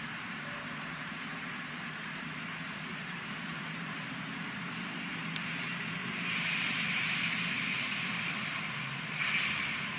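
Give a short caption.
Steady low engine rumble with a thin, constant high whine above it.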